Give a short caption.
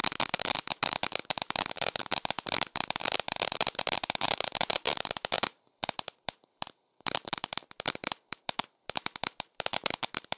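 Grogu ground fountain firework spraying sparks with dense, rapid crackling from inside the fountain.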